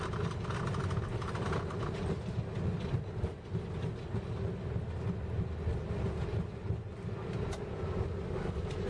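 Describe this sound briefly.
Airbus A320 rolling out on the runway just after touchdown, heard from the flight deck: a loud, steady rumble of wheels and engines.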